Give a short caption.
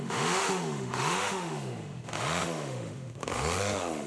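Daytona 190cc four-stroke single-cylinder engine in a Honda ATC70 A+ frame, running loud.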